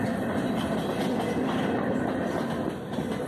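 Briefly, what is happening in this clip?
Freight train of covered hopper cars rolling past close by: a steady rumble of steel wheels on rail, with the rapid clickety-clack of wheels over the rail joints.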